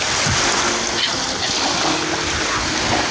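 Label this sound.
sea waves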